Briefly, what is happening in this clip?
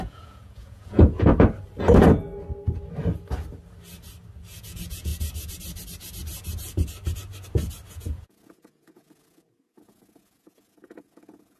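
Never Dull polishing wadding rubbed hard on the tarnished brass shaft of an old andiron, with repeated sharp knocks as the heavy cast andiron shifts and bumps on the wooden workbench. The knocks are the loudest part.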